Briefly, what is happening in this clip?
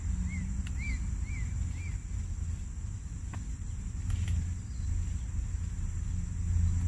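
Outdoor garden ambience: a steady high-pitched insect drone over a low rumble on the microphone.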